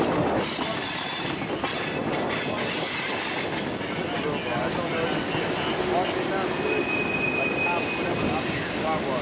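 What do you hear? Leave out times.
Freight cars of a passing mixed freight train (gondolas, flatcars, tank cars) rolling by on curved track, a steady loud rumble and clatter. Wheel flanges squeal on the curve, high whines that come and go several times.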